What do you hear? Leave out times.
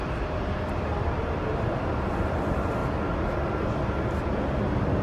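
Jet airliner engines heard from a distance, a steady low rumble.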